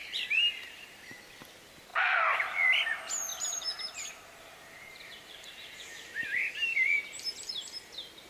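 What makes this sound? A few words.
roe deer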